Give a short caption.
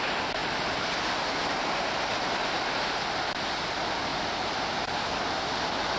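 Ocean surf breaking and washing up a sandy beach, a steady rushing noise.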